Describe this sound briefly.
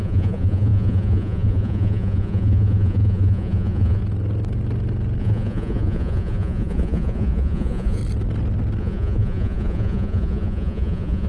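Harley-Davidson Low Rider S's Milwaukee-Eight V-twin running through Cobra RPT slip-on exhausts while the bike is ridden, a loud, deep engine note whose pitch shifts up and down a few times with the throttle.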